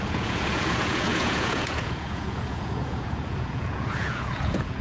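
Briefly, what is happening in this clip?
Fire engine running steadily with a low rumble.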